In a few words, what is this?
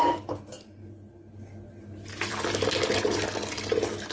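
draining water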